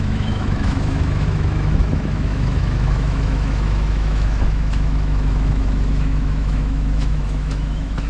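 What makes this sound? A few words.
car engine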